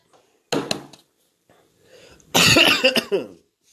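A person coughing: one short cough about a second in, then a louder, longer bout of coughing about two and a half seconds in.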